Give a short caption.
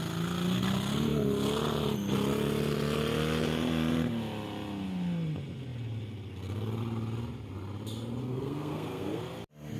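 Off-road buggy engines revving hard, the pitch climbing and falling again and again.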